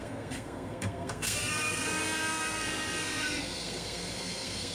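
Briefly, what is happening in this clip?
Train restroom toilet flushing.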